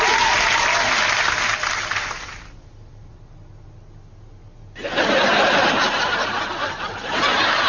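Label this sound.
voices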